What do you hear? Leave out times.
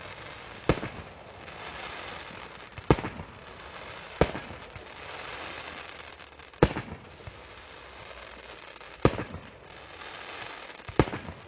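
Consumer fireworks going off.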